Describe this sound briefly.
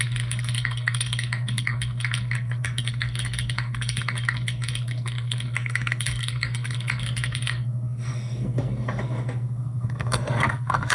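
Sangeo 60 custom mechanical keyboard with a polycarbonate half plate, Durock POM linear switches lubed with 205g0 and GMK keycaps, being typed on in fast, continuous runs of clacks with a few short pauses.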